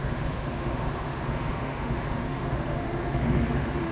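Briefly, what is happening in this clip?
Diesel-electric freight locomotive's GE GEVO V12 engine working under load as the train pulls away, a steady low chugging rumble.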